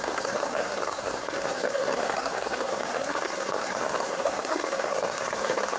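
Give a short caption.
A pot of fish soup with cauliflower and vegetables at a rolling boil, bubbling steadily.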